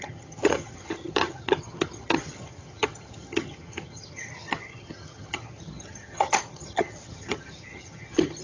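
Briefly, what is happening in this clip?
Dry butter grey clay being bitten and chewed close to the microphone.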